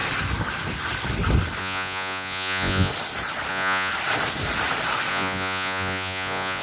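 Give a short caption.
Rushing water of the Giessbach mountain stream and waterfall.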